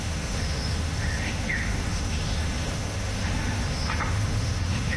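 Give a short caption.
Outdoor ambience: a steady low background rumble, with scattered short bird chirps now and then.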